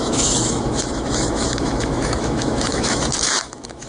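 Crinkling and crackling of a tampon's plastic wrapper being handled and squeezed, stopping abruptly near the end.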